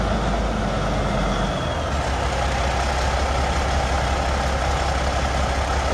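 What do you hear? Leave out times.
Caterpillar 3406 14.6 L inline-six turbo diesel in a dump truck, idling steadily.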